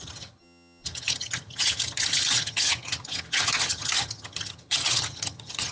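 Trading-card pack wrapper crinkling and tearing as a pack of basketball cards is opened, in irregular rustling bursts that run for about five seconds.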